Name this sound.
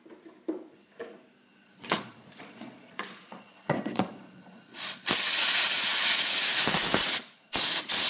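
hiss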